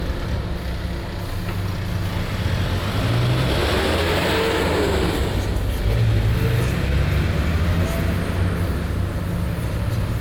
Construction site, Excavator, Traffic sound
Taoyuan City, Taiwan